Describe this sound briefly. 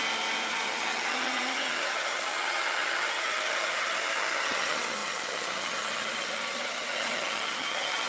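Electric chain mortiser running continuously as its cutting chain plunges into a timber beam. A steady motor whine over a noisy rush, its pitch sagging and recovering several times.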